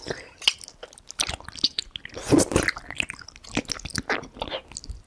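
Close-miked biting and chewing of a gummy bear: one sharp bite right at the start, then irregular wet mouth clicks and smacks as the gummy is chewed with the mouth closed.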